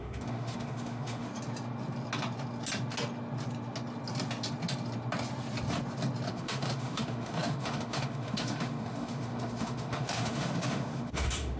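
Irregular light clicks and taps of hands handling plastic wire connectors, the ribbon cable and the sheet-metal control board housing of an oven, with a cluster of louder knocks about nine and a half seconds in.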